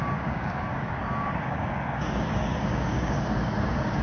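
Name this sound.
backup alarm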